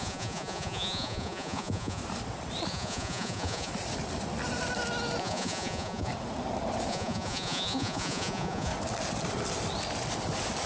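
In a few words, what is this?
goat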